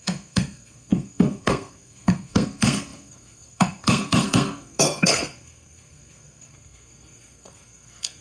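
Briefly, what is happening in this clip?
A small ball-peen hammer tapping on the metal end housing of a brushed DC motor, seating the brush-holder tabs.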